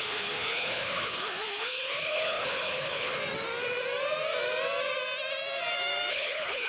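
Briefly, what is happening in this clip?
Several 1/10-scale nitro RC touring cars' small glow engines whining at high revs, several at once. Their pitch rises and falls over and over as the cars accelerate and lift through the corners.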